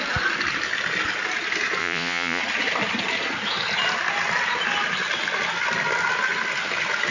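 Steady hiss of running water.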